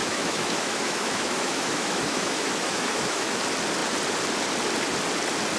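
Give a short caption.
Flowing river water, a steady, even rush.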